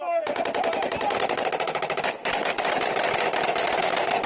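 Sustained automatic weapons fire: long strings of rapid shots starting about half a second in, with a short break about halfway through.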